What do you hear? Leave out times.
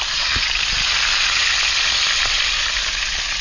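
Pieces of wild coot meat sizzling steadily as they fry in a pan over an open fire.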